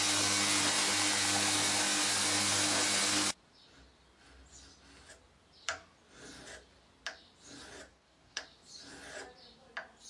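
A belt grinder runs steadily with a motor hum while a knife edge is held against the belt, then cuts off abruptly. It is followed by hand-sharpening strokes of the blade along a block clamped in a vise: quiet rubbing swells with a sharp click about every second and a half.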